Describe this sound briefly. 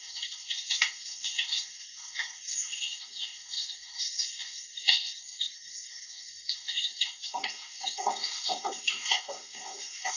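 Chopped shallots and fenugreek seeds sizzling and crackling in hot oil in a clay pot.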